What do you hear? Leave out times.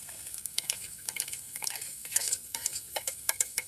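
Food sizzling in a pan while a utensil stirs and scrapes it.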